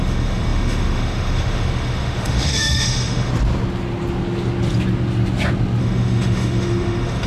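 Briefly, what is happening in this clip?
Putzmeister TK70 trailer concrete pump's engine running steadily, a constant drone.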